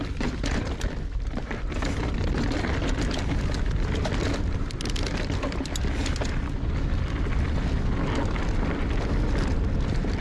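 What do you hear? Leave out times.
Mountain bike riding down a dirt and rock trail heard from an on-bike action camera: wind buffeting the microphone with a heavy rumble, tyres rolling over dirt, and frequent sharp clicks and knocks as the bike rattles over rocks.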